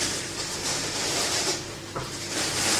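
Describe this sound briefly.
Rubbing and handling noises with scattered clicks and knocks over a faint steady hum.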